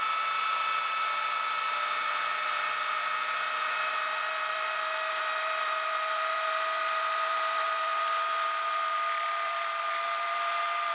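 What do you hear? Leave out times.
Sharp VC-M530 VHS recorder rewinding a cassette with its mechanism exposed: the reel motor and spinning tape reels give a steady whine. Its pitches drift slowly as the tape winds across, one falling and one rising.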